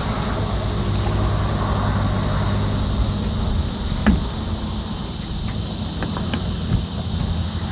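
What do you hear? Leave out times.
Electric trolling motor humming low and steady as it pushes a jon boat, with a steady high insect drone and a few sharp knocks.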